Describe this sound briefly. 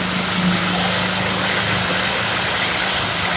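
Curtiss-Wright R-3350 18-cylinder radial aircraft engine on a pulling tractor, running with rapid irregular popping.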